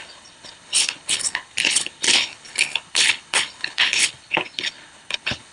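Tarot cards being handled and a card drawn and laid on the table: a run of irregular crisp rustles and snaps of card stock, several a second, the sharpest about two and a half seconds in.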